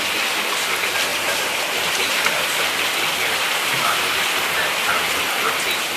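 Heavy rain falling, with water pouring off the edge of a porch roof: a steady, even hiss of rain on the ground and roof.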